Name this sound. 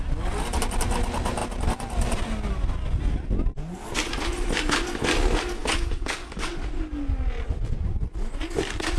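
car engine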